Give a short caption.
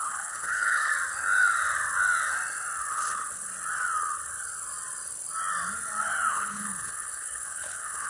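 A flock of birds calling continuously in many short overlapping calls that glide up and down in pitch, over a steady high hiss.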